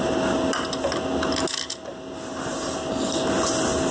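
A few light, sharp plastic clicks and taps as Lego pieces are handled and set in place, over a faint steady hum.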